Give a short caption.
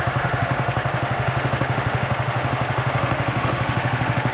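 Old farm tractor engines running steadily under load while pulling plows through stubble, with an even pulsing beat. The engine sound changes abruptly several times as one tractor gives way to another.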